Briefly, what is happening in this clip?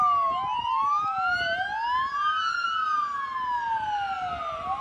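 Emergency vehicle siren wailing.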